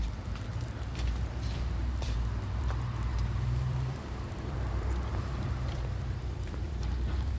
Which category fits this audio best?
Sound effects > Natural elements and explosions